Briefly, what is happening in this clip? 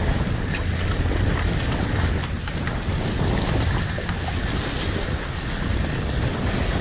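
Wind buffeting the microphone, with water rushing and splashing along a surfski's hull and from paddle strokes through choppy lake water.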